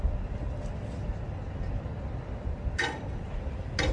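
A steel pry bar striking the old concrete outlet baffle inside a septic tank to break it off: two sharp clanks about a second apart near the end, each ringing briefly, over a steady low rumble.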